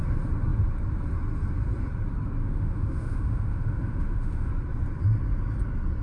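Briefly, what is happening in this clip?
Steady low rumble of tyres and engine heard inside a car driving at speed.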